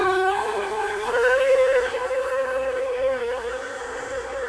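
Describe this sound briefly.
RC jet boat's motor whining.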